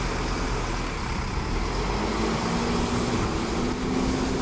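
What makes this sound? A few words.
firecrackers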